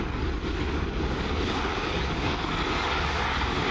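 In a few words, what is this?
jet engine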